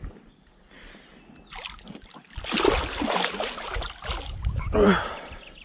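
A large hooked fish thrashing and splashing hard at the water's surface beside the boat. The splashing starts about two and a half seconds in and is loudest about five seconds in.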